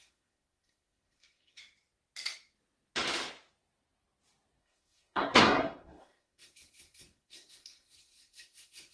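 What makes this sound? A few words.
brush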